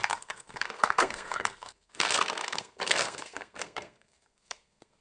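Thin plastic vacuum bag crinkling as it is torn open and pulled off a spool of PLA filament, in two rustling stretches, with a faint click near the end.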